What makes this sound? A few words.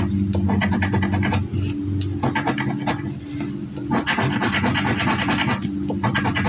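scratch-off ticket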